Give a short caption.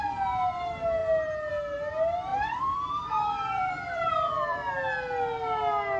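Several ambulance sirens wailing at once, out of step with one another, each slowly rising and falling in pitch, over the low running of the vans' engines.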